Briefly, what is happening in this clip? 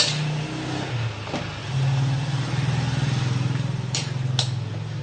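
Metal spatula clinking and scraping against a metal wok as vegetables are stirred, with several sharp clinks.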